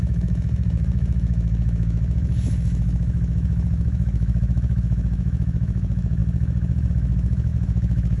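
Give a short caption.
Ski-Doo snowmobile engine running steadily with an even low hum. A person whistles to call a coyote.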